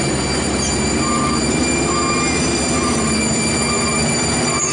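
Heavy diesel cargo trucks labouring up a steep hairpin climb: a dense engine rumble under a steady high-pitched whine.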